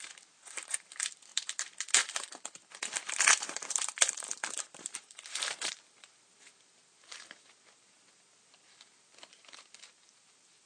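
A trading-card booster pack wrapper being torn open and crinkled, a dense crackling for about six and a half seconds, followed by a few faint ticks.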